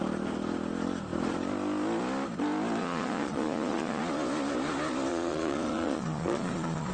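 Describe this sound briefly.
Suzuki RM-Z250 four-stroke single-cylinder motocross engine heard from on board, revving up and dropping back over and over as the throttle is opened and shut around the track.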